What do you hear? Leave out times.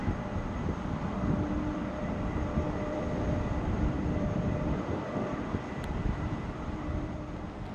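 Jet airliner's turbofan engines running.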